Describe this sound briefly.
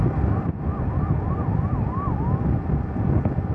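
Yamaha R15 V3's single-cylinder engine running steadily at highway cruising speed, with heavy wind rush on the microphone.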